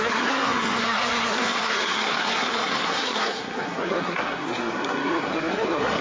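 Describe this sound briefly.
Electric spring onion cutting machine running with a steady motor hum.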